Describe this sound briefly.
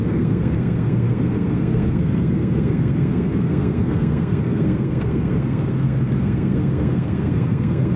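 Boeing 767-300 cabin noise in flight: the steady low drone of the turbofan engines and rushing air, heard from a window seat beside the engine, with a steady low hum underneath.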